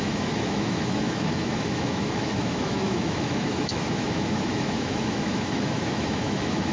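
Steady low rumble of a vehicle's idling engine heard inside the van's cabin, with two brief light clicks, one about three and a half seconds in and one near the end.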